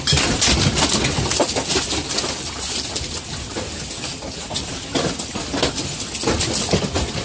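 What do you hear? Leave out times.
Household objects rattling and clattering in quick, irregular knocks as a strong earthquake shakes the room, over a continuous low rumble.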